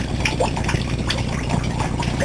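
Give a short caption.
Shower running: water spraying from the shower head and splashing over a person's head and body in a small shower stall. The splashing is steady but shifts unevenly in strength as he moves under the stream.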